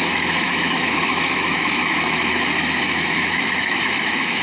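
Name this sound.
combine harvester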